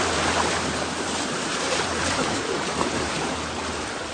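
Rushing river rapids churning and splashing close to the microphone around an inner tube, slowly getting quieter.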